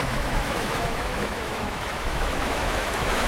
Old Town, Constanța, Roumanie - dancing on the black sea
Quand la vague devient danseuse et qu'elle transporte dans ses mouvements les rêves d'un voyageur
Constanța, Romania, 28 August, 12:00